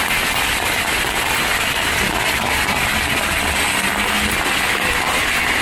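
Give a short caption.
Heavy rain falling steadily on wet pavement and on an umbrella held overhead, with a few sharper drop ticks.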